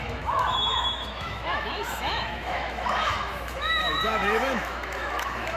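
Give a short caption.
Volleyballs being struck and bouncing on the floor of a large gym, several sharp hits scattered through, over constant chatter and calls from players and spectators across the hall.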